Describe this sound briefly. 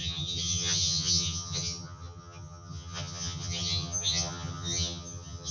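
Clothes being scrubbed by hand in a basin of soapy water, a scratchy rubbing that runs with short pauses, over a steady low hum.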